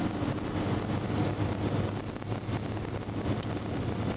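Ford Transit van's 170 hp turbodiesel engine heard from inside the cab, pulling steadily in fourth gear at speed, with road and wind noise.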